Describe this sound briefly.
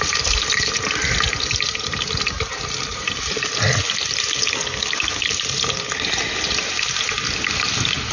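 Sliced onions, red chillies and seeds frying in hot oil in an aluminium pressure-cooker pot over a wood fire.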